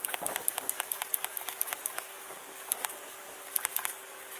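High-pressure hand pump being stroked in sped-up footage while filling a PCP air rifle: a fast, even run of clicks, about eight a second, that thins to scattered clicks after about a second and a half, over a faint steady tone.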